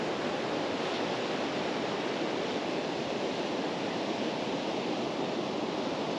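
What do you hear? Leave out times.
Steady rush of sea surf on a beach, mixed with wind on the microphone, at an even level throughout.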